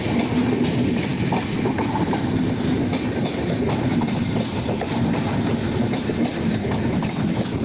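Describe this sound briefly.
Passenger coaches of an Indian express train rolling past close by as it departs, a steady loud rumble of wheels running over the rails with clickety-clack from the track.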